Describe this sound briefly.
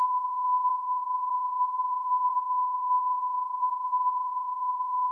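Continuous 1 kHz sine-wave test tone, one steady pitch at a constant level.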